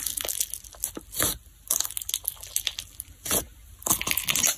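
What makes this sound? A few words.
slime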